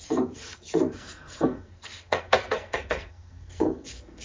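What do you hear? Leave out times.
A paintbrush dabbing and brushing a glue-and-water mix onto a paper napkin laid over a glass jar, heard as a run of irregular soft taps.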